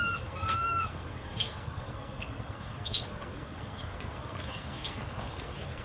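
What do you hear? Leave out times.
Birds calling: a repeated call of two arched, rise-and-fall whistled notes.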